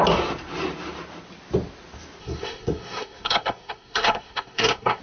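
Handling sounds on a homemade wooden lathe as the blank is clamped between centres: a solid wooden knock about a quarter second in, then a series of short sharp clicks as a wrench tightens the nut on the tailstock bolt.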